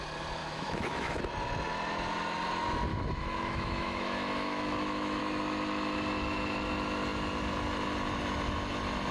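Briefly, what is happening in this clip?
K-Lion Santa 200 quad bike's engine running under way at road speed, its pitch rising and falling several times as the throttle is opened and eased off.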